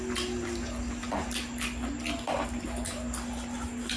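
Close-up eating sounds: soft chewing and mouth clicks, with metal tongs knocking twice against the pan. A steady low hum runs underneath.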